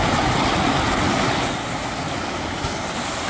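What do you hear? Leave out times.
Shallow rocky mountain stream running over stones.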